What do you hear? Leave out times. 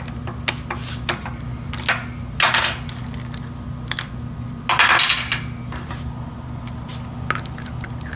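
Metal clicks and clanks of a spanner wrench on an angle grinder's flange nut, and of a cutoff wheel and a flap disc being taken off, put on and set down on a steel welding table. The clanks come in ones and short clusters.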